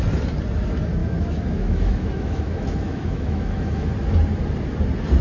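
Cabin noise of a KAMAZ-6282 electric bus on the move: a steady low rumble from the road, a faint thin whine over it, and a few brief bumps.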